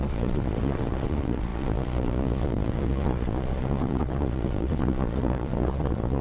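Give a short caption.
Wind buffeting the microphone of a handlebar-mounted camera on a road bike moving at about 35 km/h: a steady, loud rumble.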